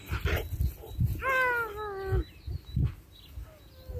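Alabay (Central Asian Shepherd) puppy whining: one drawn-out, slightly falling whine of about a second, then a fainter one near the end. A few low thumps on the microphone, the loudest about three seconds in.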